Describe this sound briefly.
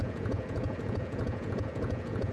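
1952 Gardner 2LW two-cylinder diesel engine running steadily at low speed on its test run after an overhaul, with an even beat of firing strokes.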